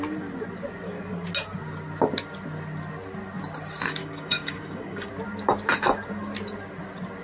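Spoon clinking against a bowl and dishes knocking on a tray: several sharp clinks a second or more apart, with a quick cluster around two-thirds of the way in, over a faint low hum.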